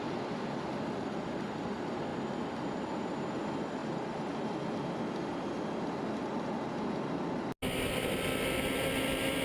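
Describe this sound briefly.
A vehicle driving along a winding road, heard from a mounted camera: steady road and wind noise.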